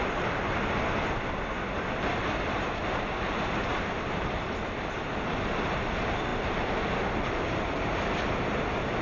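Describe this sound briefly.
Typhoon-force wind and driving rain blowing steadily and loudly, buffeting the microphone.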